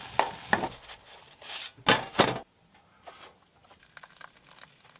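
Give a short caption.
Food sizzling in a pan while it is stirred, with several sharp knocks and scrapes of the utensil against the pan.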